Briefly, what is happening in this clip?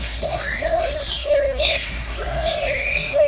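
Forest ambience: many birds chirping and calling at once in a dense chorus.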